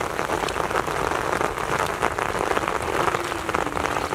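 Steady rain pattering on shallow water and wet grass: a dense, even crackle of drops.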